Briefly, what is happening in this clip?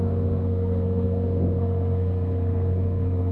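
Fishing boat's engine running steadily as it motors along, a constant-pitched drone that does not change.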